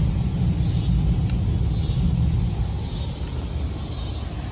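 Outdoor ambience: a steady low rumble, with faint insects chirping above it in pulses that swell and fade about once a second.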